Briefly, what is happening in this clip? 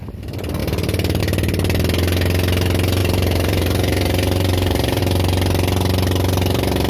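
Motorised outrigger boat's engine running steadily at a constant pitch, with a deep hum and a stack of steady overtones.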